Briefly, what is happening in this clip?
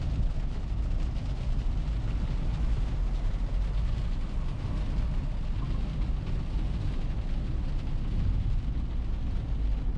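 Steady low rumble and hiss of a vehicle driving in heavy rain.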